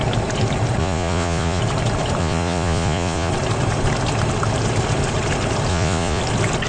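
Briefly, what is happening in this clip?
Chicken curry sizzling and simmering in a frying pan as liquid is poured in, with a few sharp clinks of a utensil against the pan.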